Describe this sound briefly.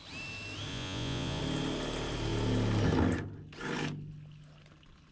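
Electric drill boring holes in the van's metal bodywork. Its whine rises in pitch as it speeds up and grows louder.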